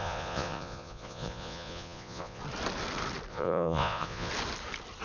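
Rustling and handling noise, with one short vocal sound about four seconds in that falls steeply in pitch.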